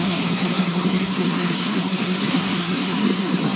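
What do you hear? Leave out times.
A 385-cubic-inch fuel-injected small-block Chevy V8 idling steadily.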